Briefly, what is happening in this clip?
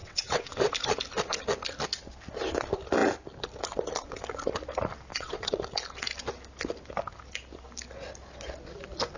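Close-miked eating of spicy vermicelli noodles.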